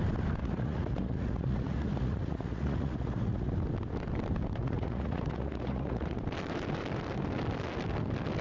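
Car driving along a road: a steady rumble of engine and tyres, with wind buffeting the microphone.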